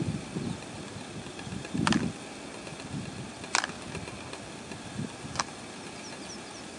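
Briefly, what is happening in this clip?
Alpine ibex horns clacking together as the males spar.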